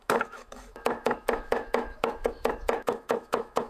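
Chinese cleaver chopping garlic and ginger on a wooden chopping board. One stroke comes first, then from about a second in a quick, even run of about five or six chops a second.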